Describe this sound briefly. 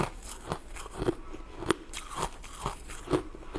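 Crushed ice being bitten and chewed close to a clip-on microphone: a dense, continuous run of sharp crunches and crackles, bite after bite.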